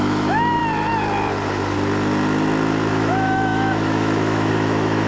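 Bajaj Pulsar 220's single-cylinder engine revving up and then held at steady high revs while its rear wheel spins in a shallow river, over the rush of spraying water. A couple of short, high, rising-and-falling calls sound over it.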